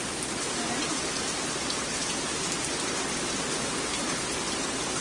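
Heavy rain pouring down steadily, an even hiss with scattered drop ticks.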